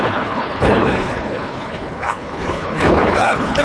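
A single sharp slam about a second in, a wrestling hit landing on the ring, over the steady noise of an arena crowd.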